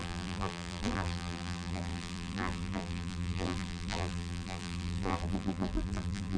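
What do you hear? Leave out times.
Chopped pork sisig sizzling in a nonstick frying pan, with a spatula stirring and knocking against the pan in short scattered clicks and scrapes. A steady low hum runs underneath.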